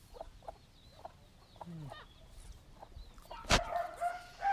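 Layer hen clucking in short, repeated clucks. A single sharp knock sounds nearly four seconds in, followed by a longer drawn-out call near the end.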